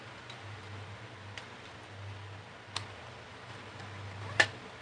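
Two sharp clicks of the hard plastic parts of a DVD player's disc loader being handled and fitted into the chassis, a small one about three seconds in and a louder one near the end.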